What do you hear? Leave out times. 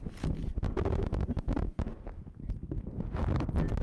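Microphone handling noise.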